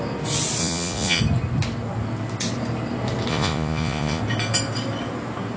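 Spoons and forks clinking against plates and a glass during a meal, in a string of short sharp clicks, with a brief hiss about half a second in. Near the end, cola is poured from a plastic bottle into a glass.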